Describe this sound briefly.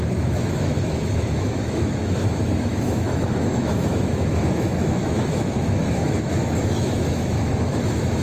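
Freight train's gondola cars rolling steadily past close by: a loud, unbroken rumble of steel wheels on the rails.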